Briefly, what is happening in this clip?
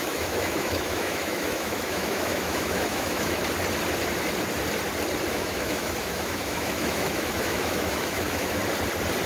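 Heavy rain pouring steadily onto a tiled courtyard and garden foliage, an even, dense hiss.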